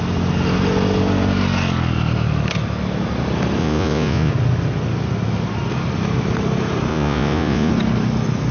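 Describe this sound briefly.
Small motorcycle and motorcycle-tricycle engines running as they pass along the street.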